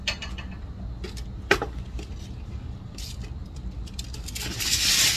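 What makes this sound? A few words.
plastic sheet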